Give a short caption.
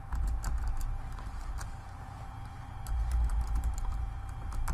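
Typing on a computer keyboard: irregular, quick keystroke clicks over a low steady hum.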